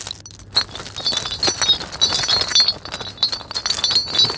Playing around with a rusty chain and small stones, Romney Marsh, UK - Playing around with a rusty chain and small stones
The fishing industry has left its mark on Dungeness beach – derelict boats, disused rails and winches, metal debris, abandoned tangled nets are everywhere. Five links remain of this old rusty chain attached to something immovable underground, but it's sound rings and clinks when played with hands and stones.
26 July 2021, 09:13